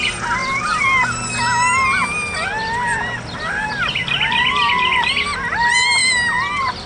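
Several newborn puppies squeaking and crying at once: short, high squeals that rise and fall and overlap, with one louder, higher cry about five and a half seconds in.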